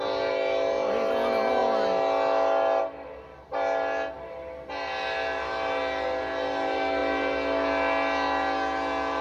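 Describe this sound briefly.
Diesel locomotive air horn of an approaching train, which the railfan takes for a Norfolk Southern, sounding the grade-crossing signal: long, long, short, long.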